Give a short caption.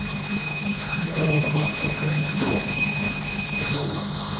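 Surgical laser sounding its steady single-pitch emission tone while it fires, cutting an elongated soft palate.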